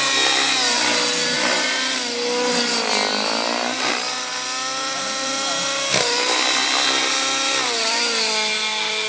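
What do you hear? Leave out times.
Align T-Rex 700 radio-controlled helicopter in flight, with 710 mm SAB main blades. Its engine and rotor note rises and falls in pitch again and again as it manoeuvres.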